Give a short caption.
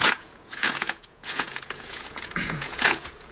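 Plastic courier mailer bag being torn open by hand: irregular crinkling and ripping of the plastic.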